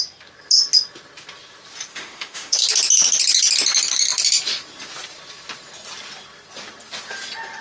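Caged lovebirds calling: a few short, high chirps in the first second, then a loud burst of rapid, high-pitched chattering lasting about two seconds.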